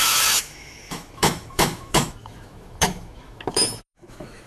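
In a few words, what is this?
bench grinder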